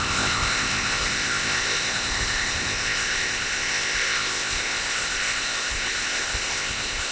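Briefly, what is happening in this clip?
Steady rush of river water pouring over a low-head dam and churning in the whitewater below it.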